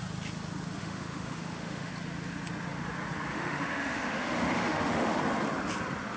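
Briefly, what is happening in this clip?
Road traffic.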